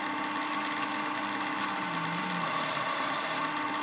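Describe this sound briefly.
Pedestal drill press running steadily, its motor giving an even hum with a high whine, as the bit drills through a steel latch plate.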